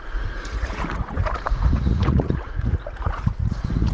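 Wind rumbling in gusts on the microphone over water sloshing around a canoe on a river, with a few light knocks.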